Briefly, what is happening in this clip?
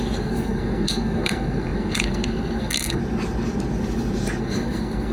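The broken plastic shell of a Hubsan Zino Mini Pro drone battery being pried apart by hand.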